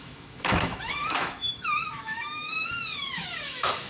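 Interior paneled door being opened: a knock from the latch under a second in, then the hinges squeak in a long creak that falls in pitch, with another knock near the end.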